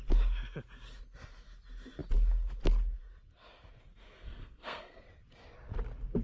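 Wind buffeting the microphone in heavy low rumbles, with sharp knocks and rattles typical of a bicycle riding over a gravel track, and loud breaths between them.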